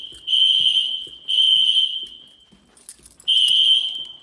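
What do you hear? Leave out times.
System Sensor SpectrAlert fire alarm horn sounding the temporal code 3 evacuation pattern: three loud, high-pitched beeps.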